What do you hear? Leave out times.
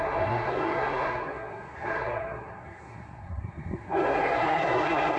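Distant CSX diesel locomotive's multi-chime air horn sounding long, short, long, the last blast the loudest: the closing part of the long-long-short-long grade-crossing signal.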